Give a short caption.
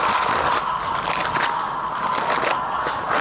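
Medicine boxes and packets being handled: rustling and crinkling with many small clicks and taps.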